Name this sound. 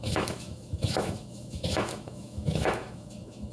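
knife chopping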